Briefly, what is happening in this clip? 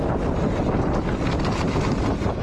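Wind buffeting the microphone of a camera on a mountain bike descending a dirt trail at speed, mixed with tyre rumble on the dirt and a few light rattles of the bike.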